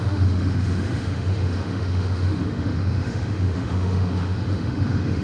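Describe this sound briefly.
Double-stack container train rolling past at close range: a steady, loud rumble of the well cars' steel wheels on the rails, with a faint steady hum above it.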